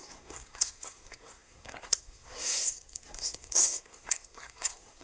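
Close-miked eating: a person biting and chewing glazed meat off the bone, with many crisp crunchy clicks and a couple of louder wet smacks midway. The sound cuts off suddenly just before the end.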